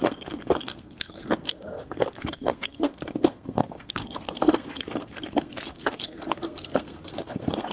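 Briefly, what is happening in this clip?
Close-miked wet chewing and slurping of wide glass noodles in a thick spicy sauce: a dense, steady run of sticky smacks and clicks from the mouth, with a brief lull late on.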